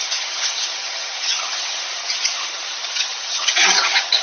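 Light clicks and scrapes of a metal heart-shaped ring mould being handled in the hands.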